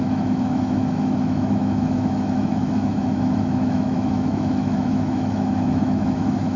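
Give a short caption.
John Deere S690i rotary combine harvesting barley, its diesel engine and threshing machinery running steadily under load with a constant hum. It grows slightly louder as the machine comes closer.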